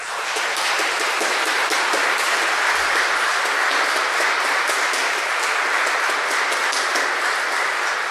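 Audience applauding in a large stone church: a dense patter of many hands clapping that starts suddenly and holds steady.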